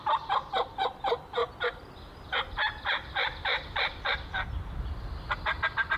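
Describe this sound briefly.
Hen-turkey yelping.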